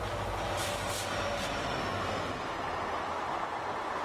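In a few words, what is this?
diesel train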